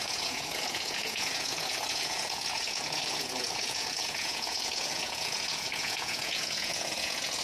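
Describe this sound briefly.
A Holstein-type dairy cow urinating, a steady stream splashing onto the slatted stall floor.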